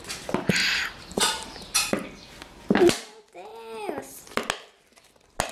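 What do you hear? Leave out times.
Plastic bottle of clear glue being squeezed out into a glass bowl: repeated sharp crackling clicks from the bottle's plastic.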